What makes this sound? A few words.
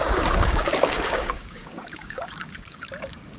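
water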